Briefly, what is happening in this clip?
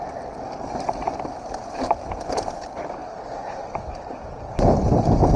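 Mountain bike riding over a leaf-covered dirt singletrack, heard from a handlebar-mounted camera: tyre noise with a few light clicks and rattles from the bike.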